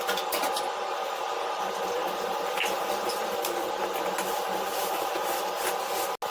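A steady hum with scattered light clicks and rustles of bed linen being handled; the sound cuts out for an instant near the end.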